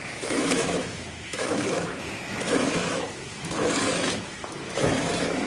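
Milk squirting from a cow's teats into a steel pail of foamy milk during hand milking, coming in rhythmic bursts about once a second.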